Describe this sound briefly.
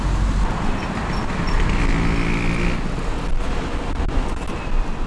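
Wind buffeting the microphone: a loud, steady low rumble.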